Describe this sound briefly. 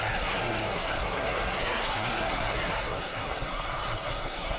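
Diesel engines of a Volvo ECR235E tracked excavator and a Volvo A30G articulated hauler running steadily under load as the excavator digs, a dense mechanical din.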